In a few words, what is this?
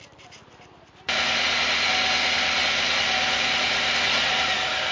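engine mount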